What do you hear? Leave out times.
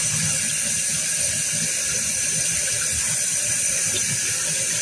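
Kitchen tap running steadily into a plastic basin in a stainless-steel sink, with water splashing.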